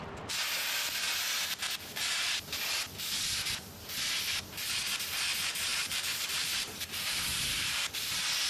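Plasma cutter cutting through a welded steel bracket on a truck frame: a loud, steady hiss, broken by several short gaps.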